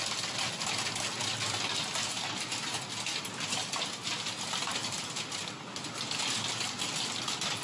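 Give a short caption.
Heavy hail, a dense, irregular clatter of hailstones striking glass and hard surfaces over a steady rush of rain, heard from indoors behind the window.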